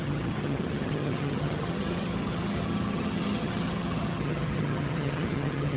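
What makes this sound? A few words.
bus engine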